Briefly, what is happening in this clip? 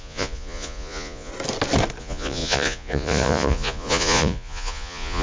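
Cardboard shipping box being opened and unpacked by hand: flaps pulled open and cardboard scraping and rustling, with irregular knocks and scrapes throughout.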